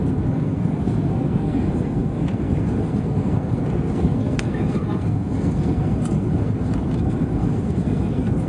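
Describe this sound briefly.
Steady low rumble inside the cabin of a Boeing 737-800 on landing approach with flaps extended: airflow and its CFM56 engines, even in level throughout.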